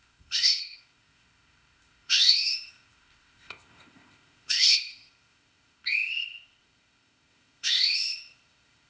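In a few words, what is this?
canary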